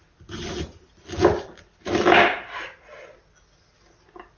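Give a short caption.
Knife slicing through a raw cauliflower onto a bamboo cutting board.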